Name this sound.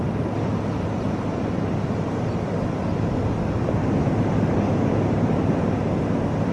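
surf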